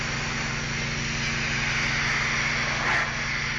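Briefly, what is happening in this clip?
Pressure washer jet spraying onto a brick wall.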